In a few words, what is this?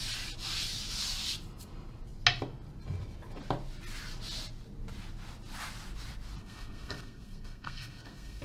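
hand rubbing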